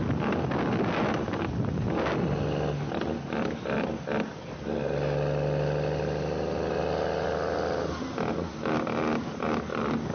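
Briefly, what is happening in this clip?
Cummins L10 diesel engine of a straight-piped Leyland truck, heard from inside the cab while driving: a loud, steady engine note that shifts in pitch and breaks off briefly several times.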